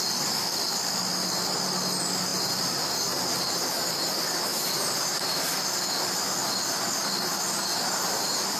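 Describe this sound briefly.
Crickets chirping in a steady, high-pitched, evenly pulsing chorus.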